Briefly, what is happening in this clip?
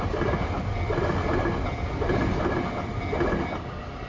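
Electric locomotive towing unpowered new Tobu Spacia X (N100 series) cars across a steel girder railway bridge: a steady rumble with a regular clickety-clack of wheels over rail joints.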